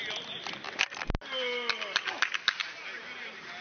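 Outdoor football practice ambience: men's voices shouting and calling out, with scattered sharp clacks and knocks. One loud, sharp knock about a second in.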